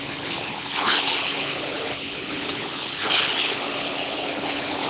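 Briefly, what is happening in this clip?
Carpet-cleaning extraction wand working over wet carpet.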